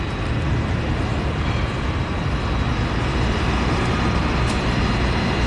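Steady low rumbling background noise with a faint hiss, growing slightly louder, with no distinct events.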